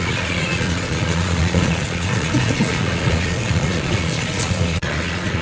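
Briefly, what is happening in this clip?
Water running steadily into a bathtub, an even rushing hiss.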